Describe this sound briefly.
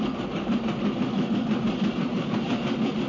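Passenger train cars rolling fast downhill, heard from the rear of the train: a continuous, even noise of steel wheels on the rails with a steady low drone underneath.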